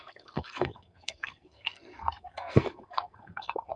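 Close-miked eating: chewing and wet mouth smacks on mouthfuls of rice and vegetable curry, with squishing as fingers mix the rice on the tray. Many short, irregular clicks and smacks.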